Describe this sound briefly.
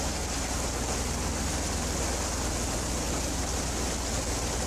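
Engine of a river excursion motor ship running steadily as a constant low rumble, with water washing along the hull.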